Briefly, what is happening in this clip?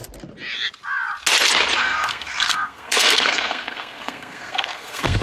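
Crows cawing over and over in short, harsh calls, several in quick series.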